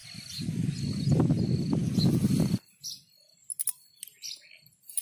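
Wind rumbling on the microphone with a cricket chirping in a steady rhythm; it cuts off suddenly about three seconds in. Then a few sharp clicks and clinks as roasted peanuts are poured from a steel bowl into a brass mortar.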